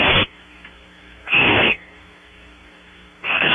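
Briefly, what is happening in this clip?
Barn owl owlets giving short, harsh hissing snore calls.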